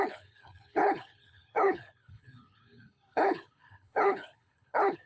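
A Pakistani bully dog (Bully Kutta) barking loudly: three barks about a second apart, a short pause, then three more.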